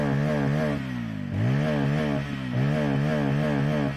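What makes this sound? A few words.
motorcycle engine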